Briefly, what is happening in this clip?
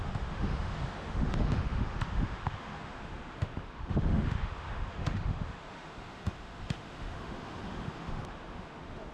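Wind buffeting the microphone in gusts, with occasional sharp slaps of a volleyball being struck by hand during rallies.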